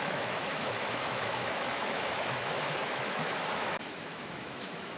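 Shallow creek rippling over rocks, a steady rush of water. About four seconds in the rush turns quieter, and near the end there is a faint crunch of a footstep in dry leaves.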